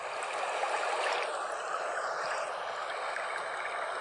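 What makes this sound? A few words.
water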